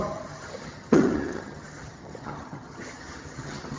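Two grapplers shuffling and shifting on foam mats as they reset a drill, with one sudden, loud sound about a second in.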